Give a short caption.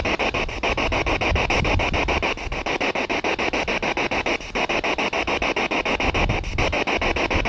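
A spirit box (a radio that sweeps rapidly through stations) running, giving a steady hiss of radio static chopped into rapid, regular pulses.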